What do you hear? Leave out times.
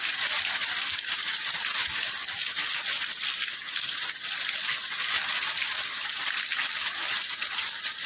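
Steady rain falling on water and wet ground: an even hiss made up of many small drop ticks.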